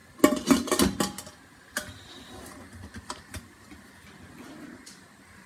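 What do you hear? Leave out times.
Lid of a metal pressure cooker being put on and closed.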